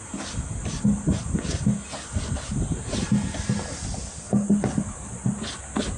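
Small stiff-bristled wooden-handled brush scrubbed over the leather of a Red Wing Moc Toe boot in short, irregular back-and-forth strokes.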